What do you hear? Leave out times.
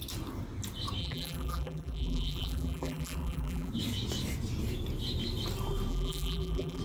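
Birds chirping in short repeated calls, with soft eating sounds close by: fingers mixing rice on a plate, small clicks, and chewing. A steady low hum runs underneath.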